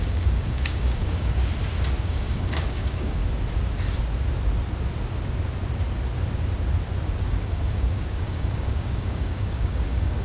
Sound effects > Objects / House appliances
The sound of my teapot heating up--includes sizzle in the beginning from something that fell in the burner.